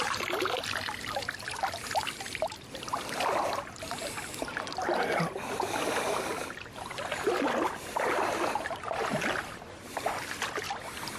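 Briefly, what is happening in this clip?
Shallow lake water splashing and sloshing in irregular surges, starting abruptly, as a hand grabs freshwater crayfish and lifts them out of the water.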